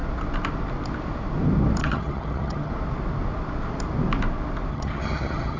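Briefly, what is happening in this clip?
Sparse, irregular clicks of a computer keyboard and mouse being worked, faint and spaced out rather than continuous typing.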